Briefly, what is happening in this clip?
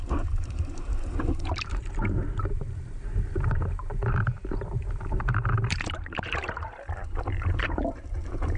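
Underwater ambience heard through a camera housing mounted on a speargun: a steady low rumble of water against the housing, with small clicks and bubbles.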